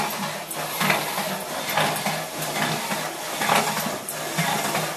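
Simple Pump's linear-bearing link drive and DC motor running solar-direct: a steady low motor hum with a mechanical clack about once a second as the pump strokes.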